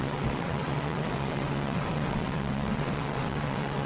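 Steady room tone with a low constant hum and faint background hiss, with no distinct events.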